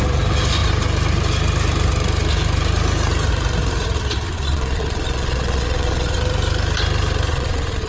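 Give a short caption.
Farm tractor's diesel engine running steadily under load while pulling a ridger through the soil.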